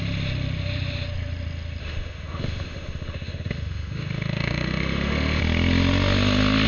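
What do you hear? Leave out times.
KTM 390 Duke's single-cylinder engine running on the road.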